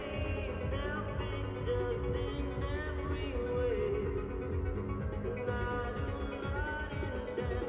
Nalepastr, area of the former national GDR broadcast, river Spree, sonic impact of a rave going on all day half a kilometer away
Deutschland, European Union, 22 June